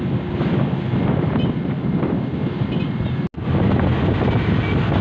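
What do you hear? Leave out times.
Wind noise on the microphone of a moving motorbike, over road and traffic noise.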